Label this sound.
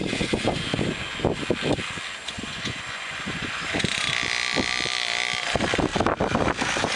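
motorcycle engine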